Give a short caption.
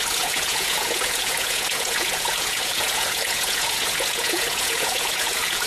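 A small creek trickling and splashing over a low drop in its bed, a steady flow of running water.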